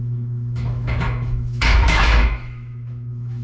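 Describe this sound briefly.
A steady low hum runs under a weightlifting set.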